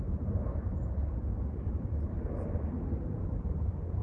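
Steady low background rumble, with a few faint high chirps.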